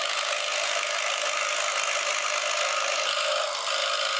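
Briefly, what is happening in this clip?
Scroll saw blade cutting through a thin wooden board with a steady, loud rasping buzz.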